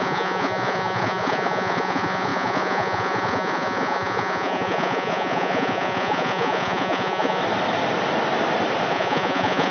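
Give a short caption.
Steady rush of a shallow river flowing over riffles.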